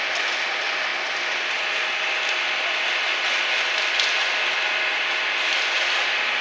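Steady industrial machinery noise from a wheel-rim production line, a dense even hiss with a few faint clicks.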